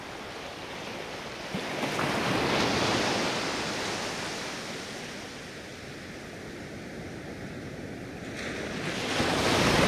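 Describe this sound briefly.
Small sea waves breaking on a sandy beach and washing up the shore, in two surges. Each swells and dies away.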